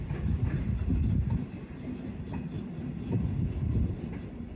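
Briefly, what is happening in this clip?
Freight train of tank wagons rolling past.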